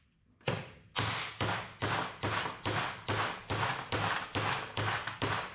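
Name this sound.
knocking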